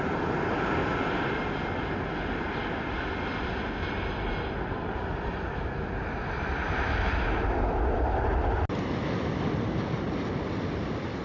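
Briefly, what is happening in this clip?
Airbus A330 airliner passing low on final approach.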